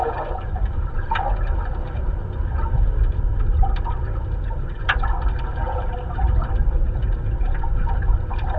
Kos, Greece, metallic construction
contact microphone recordings